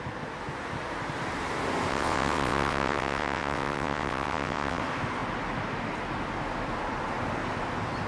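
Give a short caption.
Road traffic.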